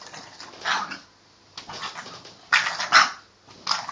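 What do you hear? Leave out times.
French bulldog puppy barking in play: a quick, irregular string of short, sharp barks.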